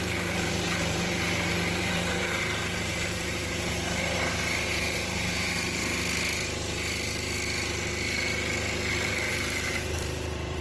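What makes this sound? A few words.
scroll saw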